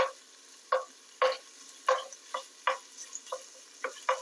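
Wooden spatula scraping and knocking against a skillet in quick, uneven strokes, about two a second, as it breaks up Italian sausage browning in the pan. A faint sizzle of the frying meat runs underneath.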